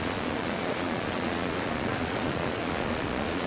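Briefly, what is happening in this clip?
Heavy rain falling steadily: an even, unbroken hiss with no thunder.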